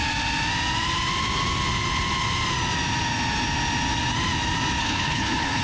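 FPV racing quadcopter's electric motors and propellers whining at a high pitch with a stack of overtones. The pitch rises a little about a second in and wavers slightly with the throttle, over a low rushing noise.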